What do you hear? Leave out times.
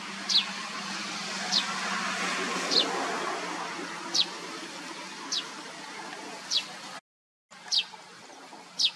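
A small bird repeating one short, high chirp that sweeps downward.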